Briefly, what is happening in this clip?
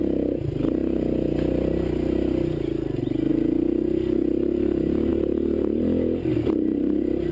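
Honda dirt bike's engine running as it is ridden along a rough trail, the revs rising and falling with the throttle, with rattling and scraping from the bumps.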